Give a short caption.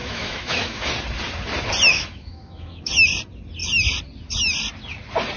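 Young caged songbird calling.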